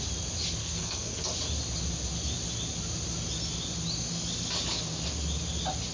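Baby three-toed sloth giving a few brief, high-pitched whistles over a steady high background hiss.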